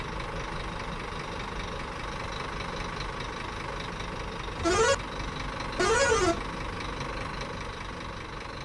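Truck engine running steadily, with two horn blasts about four and a half and five and a half seconds in, the second a little longer.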